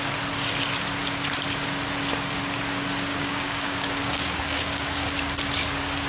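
Campfire embers in a stone fire pit sizzling as water is poured onto them to put the fire out: a hiss of steam under a fast, irregular scatter of small crackles and pops.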